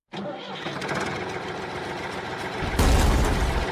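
An engine starting and running, with a much louder, deeper rumble about three seconds in.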